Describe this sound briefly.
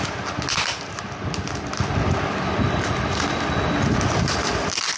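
Plastic courier packet lined with bubble wrap crinkling and crackling as it is handled and opened, with irregular crackles and rustles throughout.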